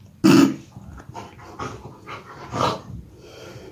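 German Shepherd puppy making short breathy sounds with its nose and mouth: one loud, sharp one about half a second in, then four or five fainter ones about half a second apart.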